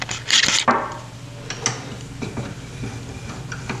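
Restored Craftsman 3 1/2-inch cast-iron bench vise being worked open. A sharp metal clatter with a short ring comes about half a second in, followed by scattered light clicks.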